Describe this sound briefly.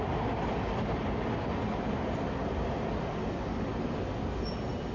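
MARTA subway train rumbling away down the tunnel, its low rumble fading steadily.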